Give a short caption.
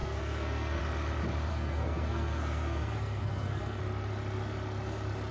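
Motorcycle running steadily at riding speed along a dirt track, with a constant low drone and an even rush of wind and road noise.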